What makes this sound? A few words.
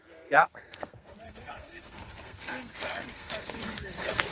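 footsteps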